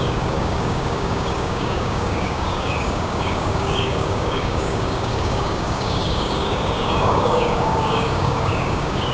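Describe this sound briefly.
Small birds chirping: many short, repeated high chirps and a few higher calls throughout, over a steady low background rumble of outdoor noise.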